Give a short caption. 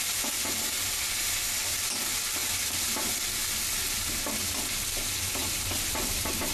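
Green chillies, spices and ginger-garlic paste with fresh turmeric sizzling in hot oil in a wok, stirred with a metal spoon. The spoon scrapes and clicks against the pan now and then over a steady sizzle.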